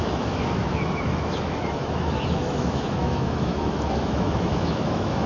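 Steady outdoor city background: a low rumble of distant traffic with wind on the microphone, and a few faint high chirps.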